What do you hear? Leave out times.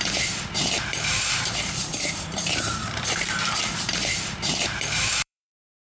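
Ladle stirring whole urad dal as it dry-roasts in a clay pot.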